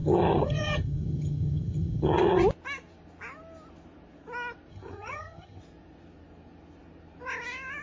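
A cat meowing three times, loud calls that rise and fall in pitch, over a steady low hum. After a cut, another cat gives several short, quieter meows, with a longer one near the end.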